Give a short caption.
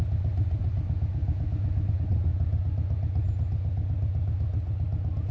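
Steady low rumble of a car's engine heard from inside the cabin in slow, stop-start traffic.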